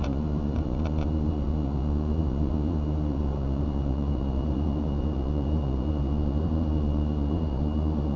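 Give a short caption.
Boeing 737-500's CFM56 turbofan engines heard inside the cabin during the climb after takeoff: a steady low drone with a thin high whine over it.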